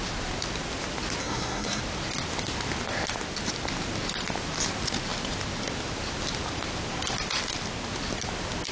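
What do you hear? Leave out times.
Sheet of origami paper being handled and creased by hand: scattered light crinkles and ticks at irregular intervals.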